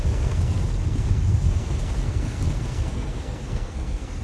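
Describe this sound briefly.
Low, steady rumble inside a car cabin as the car drives through floodwater on a flooded road.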